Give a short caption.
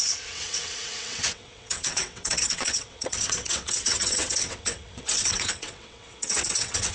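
Plastic balls clicking and rattling along the tracks of a K'nex ball machine, in bursts of rapid clatter that come and go, with a couple of quieter gaps. A steady faint hum runs underneath.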